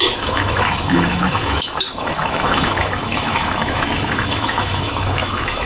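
Thick tom yam sauce with fish head simmering in an aluminium wok, a steady low bubbling with small crackles. A metal spoon clicks against the wok a few times at the start.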